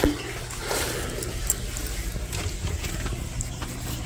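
One sharp click about a quarter second in, then faint handling noise with a few small ticks as the phone and the parts are moved about.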